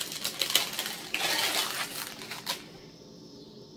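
Small metallic clicks and light rustling of thin silver-tone chain necklaces and their plastic packaging being handled, dying down about three seconds in.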